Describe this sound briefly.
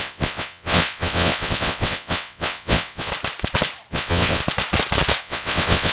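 World Class Cracker Barrel crackling ground fountain firework burning: a dense, rapid crackle of tiny pops.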